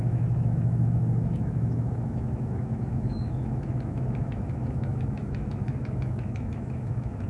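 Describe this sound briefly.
Boat engine running with a steady low drone.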